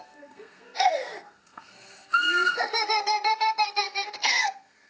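A toddler laughing into a small toy recorder, so that the recorder sounds a held high note that pulses with each burst of laughter. There is a short burst about a second in and a longer pulsing run from about two and a half to four and a half seconds in.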